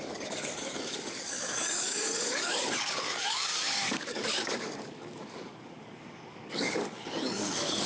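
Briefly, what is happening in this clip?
Radio-controlled monster truck's motor and gears whining, the pitch rising and falling with the throttle, over the rush of tyres on loose dirt. A few sharp knocks come through, three of them standing out.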